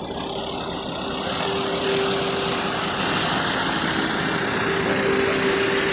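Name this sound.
truck engine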